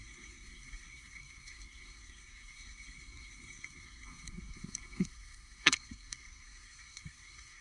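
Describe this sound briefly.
Underwater ambience heard through a camera's housing: a steady fine crackling hiss over a low rumble.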